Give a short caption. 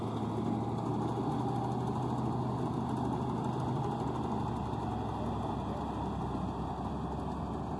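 Maxxi Corn Type G rice combine harvester running steadily as it cuts rice.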